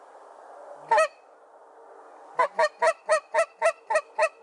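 Canada goose honking in flight: a single honk about a second in, then a rapid, even run of honks, about four a second, from halfway through.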